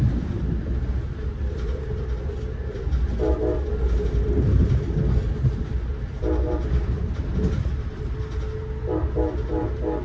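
Steady rumble of a passenger train running, heard from inside a coach. A train horn sounds a short blast about three and a half seconds in and again about six and a half seconds in, then a run of quick toots near the end.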